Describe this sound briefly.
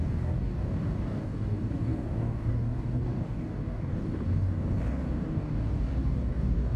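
Engines of vintage WW2 military vehicles running in a moving convoy.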